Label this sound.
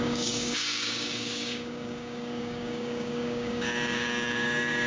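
coffee roaster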